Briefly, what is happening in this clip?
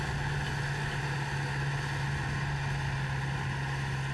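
Massey Ferguson 4299 tractor's diesel engine running steadily under load as it pulls a 56-disc offset disc harrow through the soil, fading gradually as the tractor moves away.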